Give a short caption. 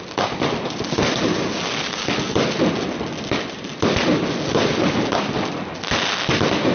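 Fireworks going off in a dense, continuous barrage.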